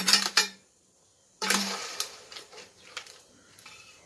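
A steel ladle scraping and knocking against a metal pot of thick crab gravy, in two short bursts about a second and a half apart, with lighter clinks after.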